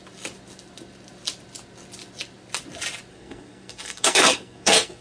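Duct tape being pulled off the roll in three short loud rips near the end, after a few seconds of faint crinkling and tapping as tape is handled and pressed down.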